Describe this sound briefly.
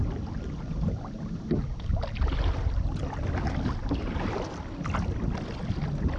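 Kayak paddling on calm water: irregular small splashes and drips as the paddle blades dip in and lift out, over a steady low rumble of wind on the microphone.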